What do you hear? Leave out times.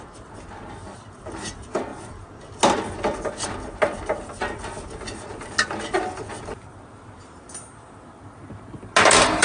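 Hard objects clinking and knocking as they are handled: irregular runs of short clicks and clatters in several bursts.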